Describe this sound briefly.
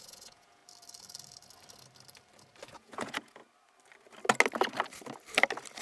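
Handling noises: faint rustling and small clicks as speaker wire is fitted to the subwoofer box's terminal.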